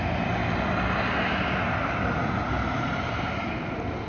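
Steady hum of passing vehicle traffic, easing off slightly toward the end.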